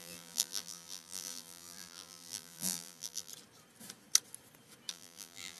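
Compound-lever tin snips cutting into vinyl J-channel: faint, sharp snips and clicks at irregular intervals as the blades close on the plastic.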